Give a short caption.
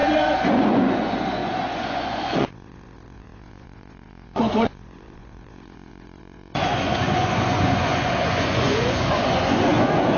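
Engine of a small racing vehicle running loudly and steadily on the track.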